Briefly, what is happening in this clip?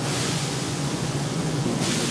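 Dosa batter stirred and slapped by hand in a metal pot, with short clicks and scrapes.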